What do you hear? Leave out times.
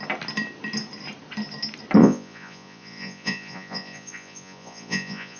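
A cat crunching dry kibble from a ceramic dish.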